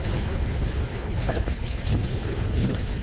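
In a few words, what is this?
mountain bike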